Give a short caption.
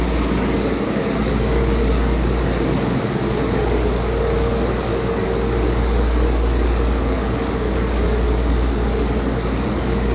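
2003 International DT466E inline-six turbodiesel running steadily on an engine test stand, a healthy used engine that runs excellent.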